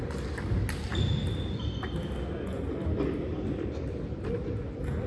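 Table tennis ball clicking off paddles and the table in an irregular rally, over the low murmur of a sports hall.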